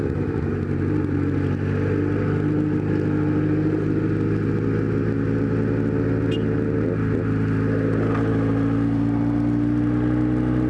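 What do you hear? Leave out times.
Kawasaki Z1000 inline-four motorcycle engine heard from the rider's position with wind rushing on the microphone.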